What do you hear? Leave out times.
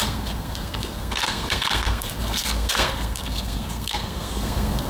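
A plastic mascarpone cheese tub being opened by hand: the lid is prised off and the seal peeled away, heard as a series of short crackles, snaps and tearing sounds.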